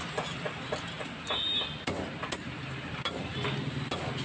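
An engine running steadily under a string of sharp, irregular knocks, about two or three a second, with a brief high-pitched tone about one and a half seconds in.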